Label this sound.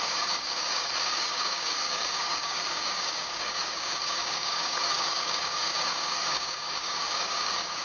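wind noise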